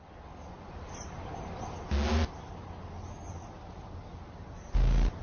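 Outdoor ambience with a few faint bird chirps, broken twice by a short, loud, low-pitched boom, about three seconds apart.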